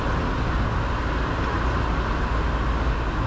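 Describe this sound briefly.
A car driving.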